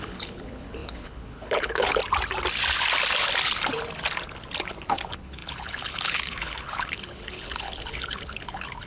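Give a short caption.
Peeled prawns being washed by hand in a steel bowl of water: pouring, splashing and trickling, with intermittent clicks of the prawns and bowl.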